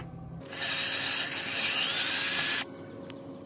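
A steady hiss about two seconds long that starts and stops abruptly, like gas or spray escaping under pressure.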